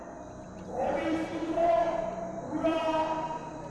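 An elderly monk's voice intoning into a microphone over a PA in long, held notes of steady pitch, in two phrases.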